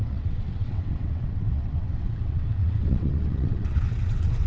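Boeing B-29 Superfortress's four radial piston engines running at low taxi power, a steady low rumble.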